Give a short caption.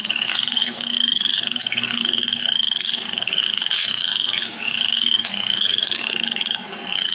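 A frog calling over and over: short high calls repeated in a steady rhythm.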